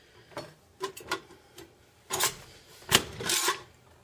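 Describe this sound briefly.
Spring-loaded plunger vegetable slicer (a Vegematic with its large slicing blade) being pressed down again and again, its plastic plunger slamming and clacking as it pushes onion wedges through the blades. The clacks come in uneven clusters with short pauses between.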